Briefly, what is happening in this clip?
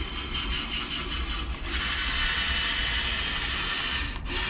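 Motor-driven searchlight rotating and tilting on remote control, its gear motors whirring in several stop-and-start runs.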